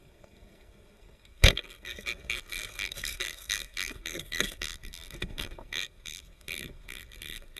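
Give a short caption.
Underwater sound of a diver moving with a speargun: low water rumble with scattered knocks.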